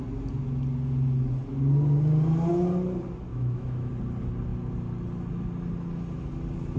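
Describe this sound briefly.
Audi A7's V6 engine, with its muffler and resonator deleted, heard from inside the cabin while the car drives in traffic. It pulls up through the gears in two runs of acceleration.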